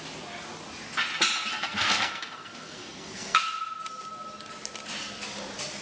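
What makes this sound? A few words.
weight plates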